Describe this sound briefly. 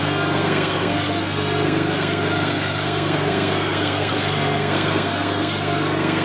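Electric motor and drive of a dodol stirring machine running steadily, turning the paddle through thick dodol in a wok, with an even, constant hum.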